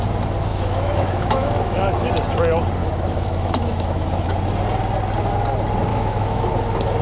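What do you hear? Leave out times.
Small utility vehicle's engine running with a steady low drone as it drives along a rough trail, with occasional knocks and rattles from the bumpy ride.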